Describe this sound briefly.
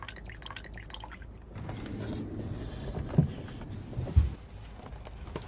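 Liquid gurgling and dripping.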